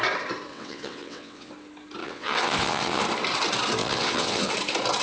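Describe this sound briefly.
A wood-pallet chipper (crusher) runs with a steady hum. Three spells of loud crushing and grinding come as wood is fed in and chipped.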